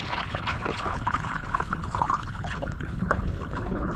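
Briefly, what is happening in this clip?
Shallow muddy floodwater running and splashing, with irregular splashes as catfish thrash in it and are grabbed by hand.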